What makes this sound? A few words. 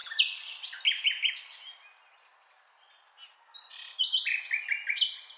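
bird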